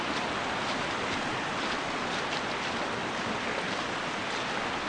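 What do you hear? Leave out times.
Steady rushing of a nearby stream.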